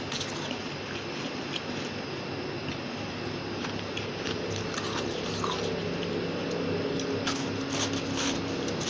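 Biting into a chunk of fluffy freezer frost: short, crisp crunches, coming thicker in the second half, over a steady background hiss.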